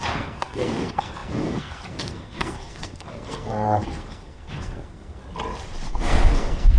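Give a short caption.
Jersey cow licking her newborn calf, with a run of short rasping licks.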